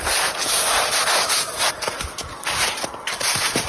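Boots stepping through wet, rain-softened snow: quiet crunching footsteps.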